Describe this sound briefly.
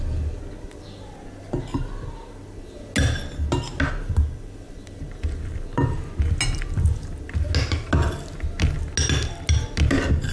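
Metal serving spoons and a ladle clinking and scraping against ceramic bowls and plates as curry is dished out onto rice.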